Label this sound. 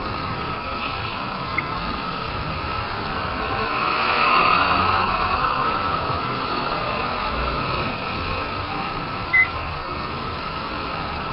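motorcycle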